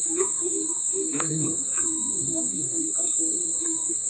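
A chorus of night insects, mostly crickets, making a steady high-pitched drone. A faint low call repeats about four times a second underneath.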